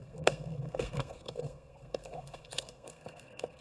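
Chrome baseball cards being handled and shuffled in the hands: a few light clicks of card stock, the sharpest about half a second in, and faint rustling.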